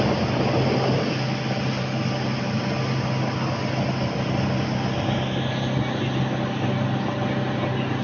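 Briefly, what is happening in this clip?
Speedboat engine running steadily under way.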